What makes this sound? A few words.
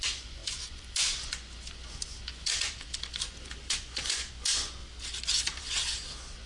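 clicks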